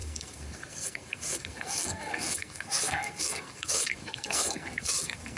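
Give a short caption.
Domestic cat licking and nibbling bare skin up close: faint wet tongue licks and mouth clicks, coming in quick runs.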